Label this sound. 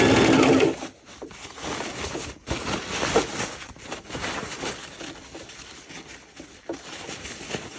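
sewing machine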